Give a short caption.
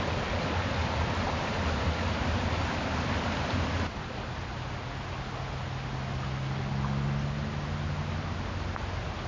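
Steady rush of flowing river water.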